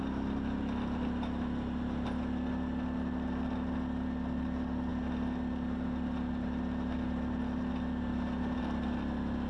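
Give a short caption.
Kawasaki Brute Force 650 ATV's V-twin engine running at a steady pace as the quad drives along.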